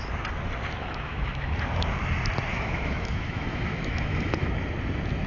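Wind rushing over a helmet-mounted camera's microphone while cycling, with the steady rumble and hiss of bicycle tyres on wet pavement. Scattered light ticks run through it.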